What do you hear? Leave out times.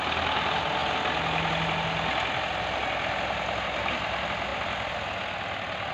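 Farm tractor's diesel engine running steadily while its front-end loader scoops and lifts a load.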